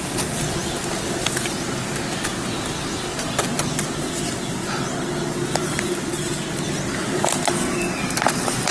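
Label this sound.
plastic container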